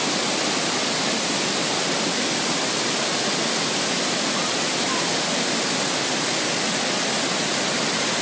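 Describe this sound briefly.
Rain-swollen creek cascading over rocks at a waterfall: a steady, unbroken rush of white water.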